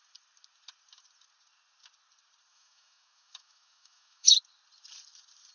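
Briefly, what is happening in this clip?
Eurasian tree sparrows pecking at sunflower seeds on a feeder tray: scattered light taps and clicks.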